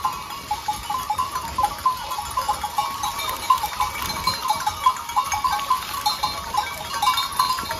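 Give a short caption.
Bells on a herd of goats clinking irregularly as the animals walk.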